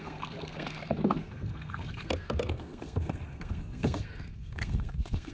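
Kayak paddle strokes dipping and splashing in the water, with scattered sharp knocks against the kayak's hull. Later the rope of a crab trap is pulled up out of the water beside the boat.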